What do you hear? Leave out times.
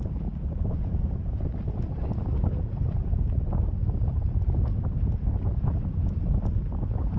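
Wind buffeting the microphone of a camera on a parasail bar in flight: a steady low rumble.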